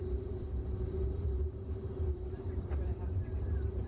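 Passenger ferry's engines running: a deep, steady rumble with a constant hum over it.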